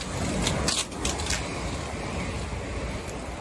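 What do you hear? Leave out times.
Third-rail electric multiple unit passing through at speed.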